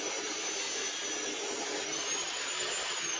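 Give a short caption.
Abrasive cut-off saw grinding through a flat steel bar.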